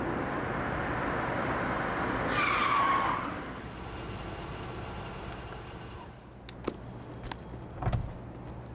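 A car drives up and brakes to a stop, its tyres giving a short falling squeal about two and a half seconds in. After that come a few light clicks and knocks.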